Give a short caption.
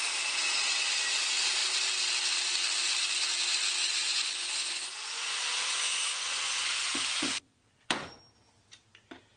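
Angle grinder cutting down the weld line of a microwave oven transformer's steel core to free the coils.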